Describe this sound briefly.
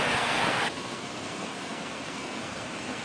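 Steady loud hissing roar of an Antonov An-26's turboprop engines running on the ground.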